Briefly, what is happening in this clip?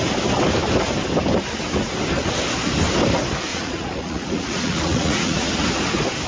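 Wind blowing hard on the microphone over the rush of the sea, a loud, steady, fluttering noise with no distinct engine tone.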